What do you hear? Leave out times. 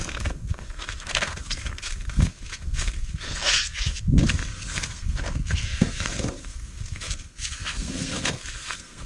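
Plastic snow shovels scraping heavy, wet snow off a concrete slab and tipping it into a plastic jet sled: irregular scrapes and dull thuds of snow landing, with footsteps.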